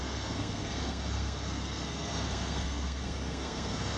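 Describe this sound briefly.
A tour boat's engine drones steadily at cruising speed, with water rushing in the wake and wind on the microphone.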